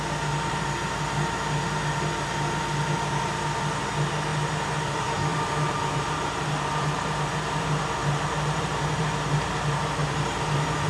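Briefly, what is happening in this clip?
Weiler Matador VS lathe running, its leadscrew turning: a steady machine hum with a few constant whining tones.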